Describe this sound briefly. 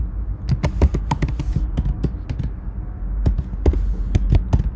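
Typing on a computer keyboard: a fast, irregular run of key clicks with a few short pauses.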